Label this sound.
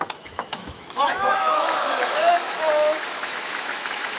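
table tennis ball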